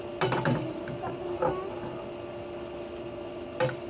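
A few short knocks and clatters of a telescopic pool-skimmer pole being handled, three close together in the first two seconds and one more near the end, over a steady low hum.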